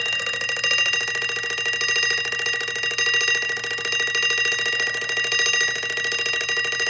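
Westclox Big Ben mechanical wind-up alarm clock from 1964, its alarm bell ringing continuously as a fast, even trill of strikes, with its alarm selector set to 'soft'.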